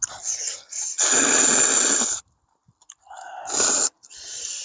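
A person slurping ramen noodles: one long slurp about a second in, then two shorter slurps near the end.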